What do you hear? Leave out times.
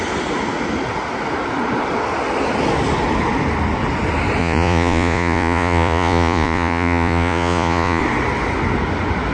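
Steady road traffic on a dual carriageway.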